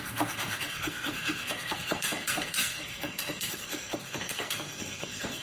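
A hand tool rubbing against a wall during painting work, in quick strokes of about three or four a second. A few sharp clicks between two and three seconds in, the loudest near three seconds.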